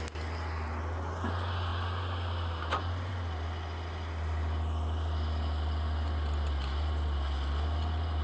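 Diesel engines of a Tata Hitachi crawler excavator and a tipper dump truck running steadily during loading, a constant low drone, with a sharp knock about two and a half seconds in.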